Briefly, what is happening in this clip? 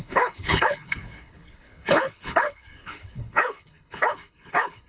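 A police K-9 dog barking repeatedly.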